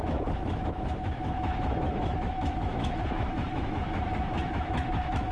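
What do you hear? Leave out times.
A fishing boat's engine running steadily under way, a constant loud drone with one steady tone held throughout and no change in speed.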